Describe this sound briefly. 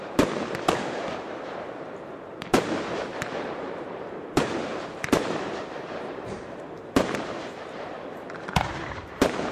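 Aerial firework shells bursting one after another.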